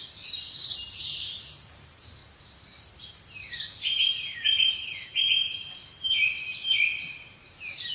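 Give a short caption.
Birds chirping and singing continuously, with many short, quick calls overlapping, a lot of them sweeping downward in pitch.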